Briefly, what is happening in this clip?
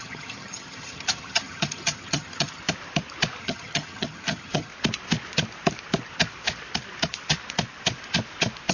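Pestle pounding chilies and garlic in a wooden mortar.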